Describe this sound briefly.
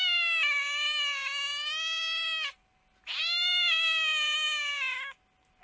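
Domestic cat meowing: a run of about seven long, drawn-out meows.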